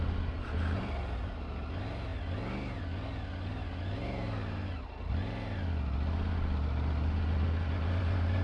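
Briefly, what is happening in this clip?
Triumph Tiger 900 Rally Pro's three-cylinder engine running under way while climbing, its revs rising and falling over and over as the throttle is opened and closed.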